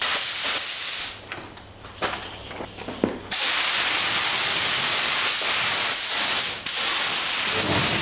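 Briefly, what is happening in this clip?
Light clicks and knocks of cups and a stirring stick being handled.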